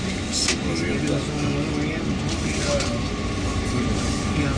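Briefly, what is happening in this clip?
Steady low engine and road rumble from inside a moving tour coach, with a few sharp knocks and rattles from the cabin. Indistinct voices murmur underneath.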